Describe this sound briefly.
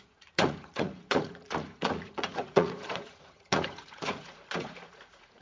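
Ice being broken up in a frozen galvanized steel stock tank with a hand tool.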